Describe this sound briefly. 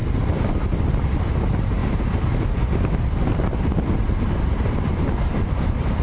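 Steady low rush of wind buffeting the microphone, mixed with the road noise of a car travelling at highway speed.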